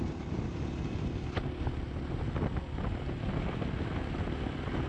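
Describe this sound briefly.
Motorcycle engine running while riding along a dirt road.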